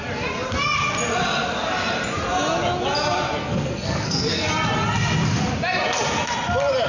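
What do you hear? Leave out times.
A basketball being dribbled on a hardwood gym floor, with repeated bounces and on-court sounds under the unintelligible chatter and calls of spectators and players, echoing in a large gymnasium.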